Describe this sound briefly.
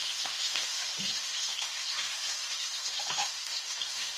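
Pieces of fish frying in hot oil in a pan: a steady sizzle with fine crackles.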